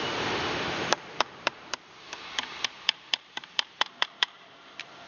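A steady rushing hum that cuts off about half a second in, then a run of sharp, irregular metallic clicks and taps, a few with a short ring, as parts are fitted by hand onto an electric bike's rear wheel hub.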